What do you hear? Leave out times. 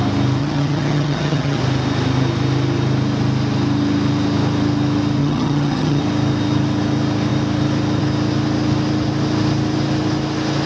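Tow boat's engine running steadily at towing speed.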